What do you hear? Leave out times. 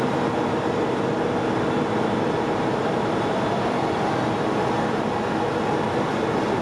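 Loud, steady machinery noise of a newspaper printing plant, a dense running hum with several sustained tones that does not change.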